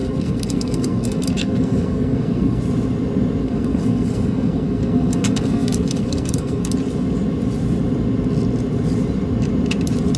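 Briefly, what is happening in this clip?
Light clicks and taps of plastic mouse shell parts being handled and fitted together, scattered irregularly over a steady low rumbling hum.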